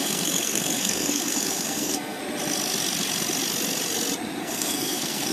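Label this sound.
wood lathe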